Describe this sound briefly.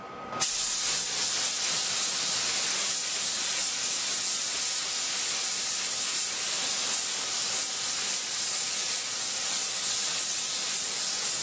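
Air-powered gravity-feed paint spray gun hissing steadily as it sprays paint.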